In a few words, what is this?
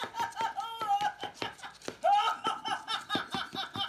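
laughter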